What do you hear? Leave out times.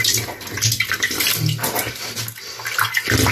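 Water splashed onto the face with cupped hands over a basin.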